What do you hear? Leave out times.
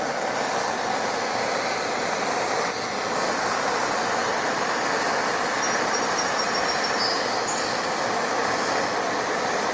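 Handheld propane torch flame running with a steady rushing hiss as it heats an aluminum hull for brazing with aluminum rod.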